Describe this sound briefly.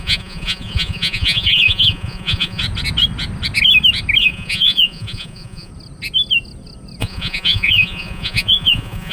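Sooty-headed bulbuls (kutilang) giving noisy, rapid chattering calls.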